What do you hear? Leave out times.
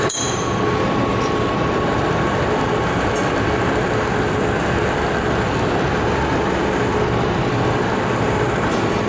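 Gas welding torch flame hissing steadily while brazing a copper tube to a steel pipe.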